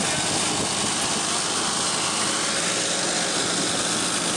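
Massey Ferguson 9500 tractor's diesel engine running steadily under heavy load while it pulls a 10-foot rotavator, its blades churning through dry soil.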